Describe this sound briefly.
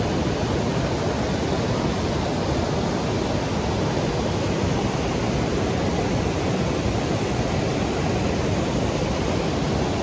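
Vickery Creek Falls rushing: a steady, even wash of falling water with no change throughout.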